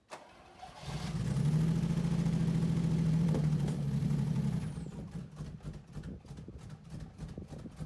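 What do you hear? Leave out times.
1971 Jaguar E-Type Series 3 5.3-litre V12 being started after long storage in a barn: a click.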